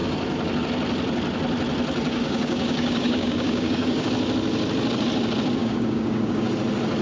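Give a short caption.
The EMD V16 567B two-stroke, Roots-blown diesel engine of GM-class locomotive GM27 running under power with a loud, steady, even drone as the locomotive moves along the line.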